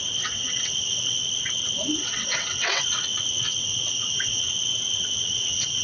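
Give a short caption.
Steady shrill chorus of insects, a continuous high drone that never breaks.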